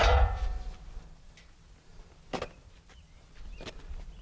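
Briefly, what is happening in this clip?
Scattered clunks and knocks of a log being set and clamped on a band sawmill's steel bed.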